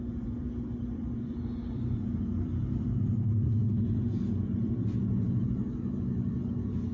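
Low steady mechanical hum with a deeper rumble that swells louder in the middle and then eases back.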